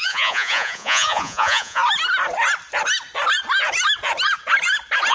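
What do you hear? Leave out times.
Several dogs barking and yelping over one another in a rapid, unbroken stream of short high barks, the aggressive barking of a pack of dogs attacking a large lizard.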